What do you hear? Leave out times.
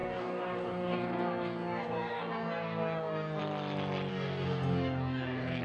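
Aerobatic biplane flying overhead, its single piston engine and propeller giving a steady drone whose pitch falls slowly.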